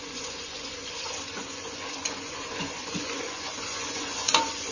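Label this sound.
frying masala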